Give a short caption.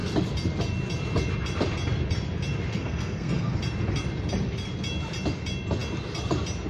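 Tank cars of a freight train rolling past: a steady rumble of steel wheels on rail with a constant clicking, and now and then a faint high whine.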